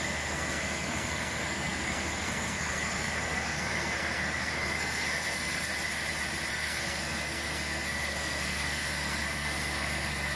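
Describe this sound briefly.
Band sawmill running and cutting lengthwise through a large log: a steady, even machine hum with a steady high tone over it.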